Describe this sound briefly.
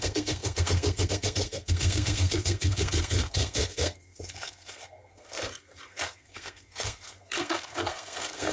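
A knife scraping the scales off a large rainbow trout in a sink.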